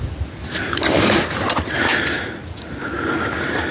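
Footsteps crunching and scraping on loose shale and gravel, with short bursts of breathing and some low wind rumble on the microphone.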